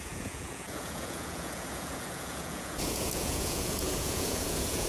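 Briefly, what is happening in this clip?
Creek water rushing over a small waterfall, a steady noisy rush with some wind on the microphone.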